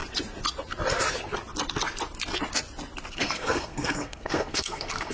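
People eating close to the microphone: chewing and crunching food, with many scattered sharp clicks and mouth smacks.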